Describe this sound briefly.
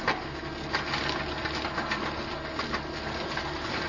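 Caterpillar 289D3 compact track loader's diesel engine and Gyrotrac 500HF hydraulic mulcher head running steadily under load while shredding thick brush.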